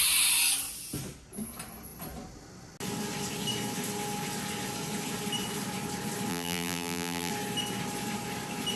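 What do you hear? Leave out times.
1999 Haas VF-2 vertical machining center running through its motions.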